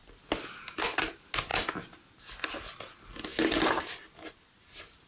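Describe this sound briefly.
Hands turning over and handling a plastic ultrasonic humidifier base: scattered light knocks, clicks and rustling at irregular intervals.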